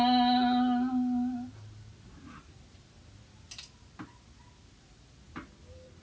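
A woman's unaccompanied voice holds the last note of a hymn on one steady pitch and stops about one and a half seconds in. After that there are only a few faint clicks.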